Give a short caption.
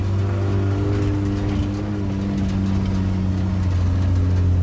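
Off-road vehicle's engine running under load, heard from inside the open cabin.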